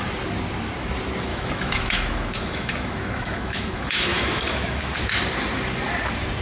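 Hunting trail camera's plastic housing handled and latched, giving a series of sharp clicks and snaps, about seven in all, the loudest two about three and a half and four and a half seconds in.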